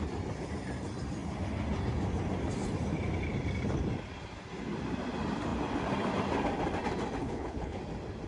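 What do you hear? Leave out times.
Freight cars of a manifest train rolling past: a steady rumble of steel wheels on rail with clickety-clack over the rail joints, swelling and dipping as the cars go by, with two brief sudden dips.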